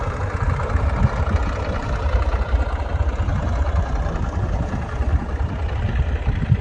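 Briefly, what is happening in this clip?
Small farm tractor's engine running steadily, a low rumble with no sharp changes.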